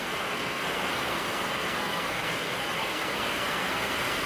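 Steady rushing noise of a violent storm, strong wind with heavy rain, with no let-up, heard through an open doorway.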